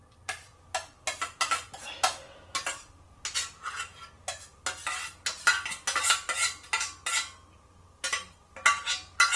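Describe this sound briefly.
Metal spoon scraping and clinking against a stainless-steel cooker tray and a ceramic bowl as food is spooned out.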